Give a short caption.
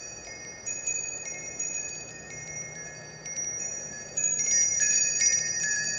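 Wind chimes ringing in an irregular stream of overlapping high, clear tones.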